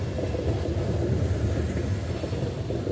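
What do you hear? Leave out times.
Freight train of covered hopper cars rolling past on a curve, loud and steady, with a high wheel squeal coming and going.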